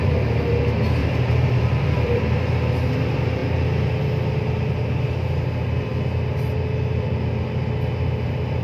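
Steady low rumble of heavy engines running, with a faint steady hum above it.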